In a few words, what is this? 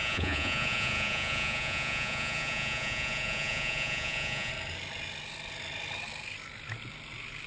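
underwater water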